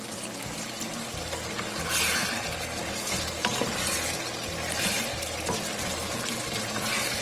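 Chopped chicken sizzling and bubbling in its own released juices in a pan, stirred with a wooden spatula in several strokes.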